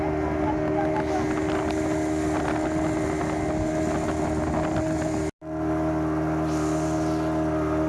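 Speedboat engine running steadily at speed, with water rushing and spraying against the hull. The sound breaks off for an instant just past halfway and picks up again unchanged.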